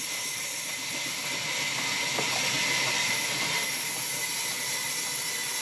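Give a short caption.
Large vertical band saw in a sawmill running and cutting lengthwise through a log: a steady loud hiss with a high whine.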